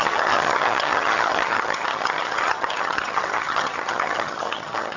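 Audience applauding, a dense patter of clapping that thins out near the end.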